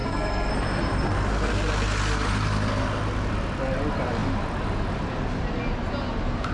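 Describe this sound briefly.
Busy city street traffic with people chatting in the background; a car passes close by.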